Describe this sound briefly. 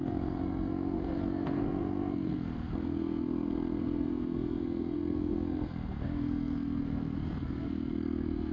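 Single-cylinder motorcycle engine running steadily on the move, loud throughout. Its pitch steps up and down a few times.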